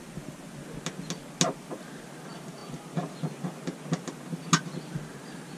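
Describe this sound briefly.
Handheld camera handling noise.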